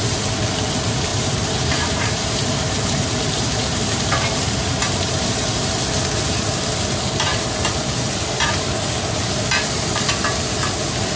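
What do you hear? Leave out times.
Head-on shrimp sizzling in oil on a hot stovetop grill pan, a steady frying hiss.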